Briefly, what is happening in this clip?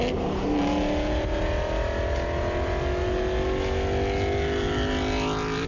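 Car engine running.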